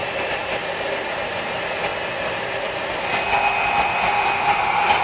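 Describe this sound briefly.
Steady hiss and hum of a jet cockpit recording, with no voices on the radio.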